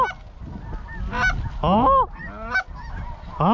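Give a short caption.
Snow geese calling: a constant chatter of short, high yelps.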